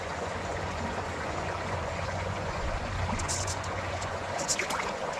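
Small creek running with a steady water hiss, with a few brief high-pitched ticks in the second half.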